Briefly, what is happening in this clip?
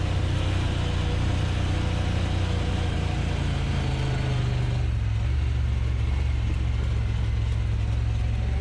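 Side-by-side UTV engine running under way on a dirt trail, heard from inside the cab, its speed shifting a little.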